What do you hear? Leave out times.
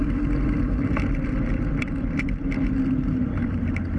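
Electric scooter riding on asphalt.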